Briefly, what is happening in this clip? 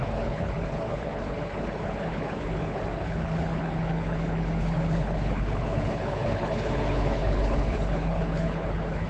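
Refrigerated display counter's condensing unit running: a steady mechanical hum with a low drone and a higher steady tone over a rushing noise.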